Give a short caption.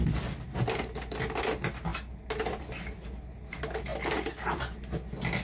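A small brindle dog angrily growling and snapping at a Bug-A-Salt salt gun held at its face, with many irregular sharp clicks and snaps.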